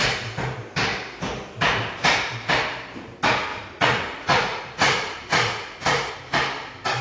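A steady series of sharp percussive knocks, about two a second, each dying away quickly.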